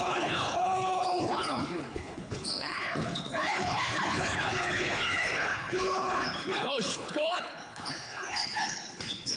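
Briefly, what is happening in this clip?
Basketball game in a large gym: a basketball bouncing on the hardwood court as players dribble and run, with voices of players and spectators calling out over it, echoing in the hall.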